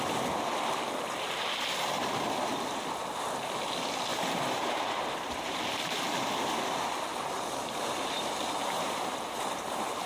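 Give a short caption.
Sea waves breaking on a pebble beach.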